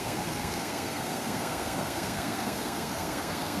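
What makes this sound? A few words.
river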